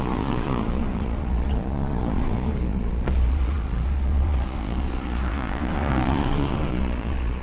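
Cars passing on the road close by, the sound swelling briefly near the start and again around five and a half seconds in, over a steady low rumble.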